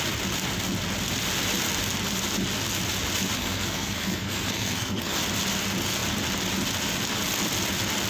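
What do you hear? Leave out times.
Heavy rain drumming steadily on the roof and windscreen of a moving Daihatsu Gran Max, heard from inside the cabin, with the low steady hum of the engine and tyres on the wet road beneath it.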